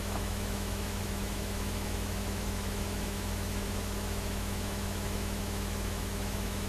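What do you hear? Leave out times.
Steady hiss with a constant low electrical hum underneath, unchanging throughout: background noise of the recording rather than any event.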